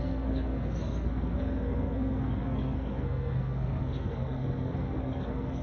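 A steady low mechanical hum with faint droning tones that fade in and out.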